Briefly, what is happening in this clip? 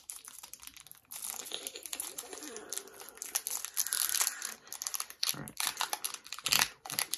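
Foil wrapper of a Pokémon Brilliant Stars booster pack crinkling as it is torn open and the cards are handled.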